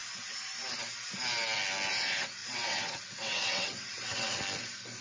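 Electric demolition hammer with a chisel bit hammering into a tiled bathroom wall, chipping away the ceramic tiles and the plaster behind them. It runs in several bursts, loudest about two seconds in.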